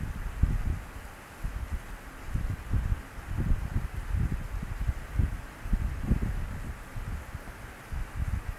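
Scissors cutting through layered silky fabric on a wooden surface, heard as irregular soft thuds and rustling as the blades close and the cloth is handled.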